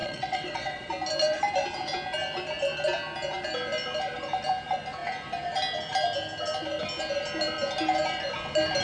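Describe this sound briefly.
Cowbells on a herd of grazing cattle, ringing irregularly: many overlapping clanking tones.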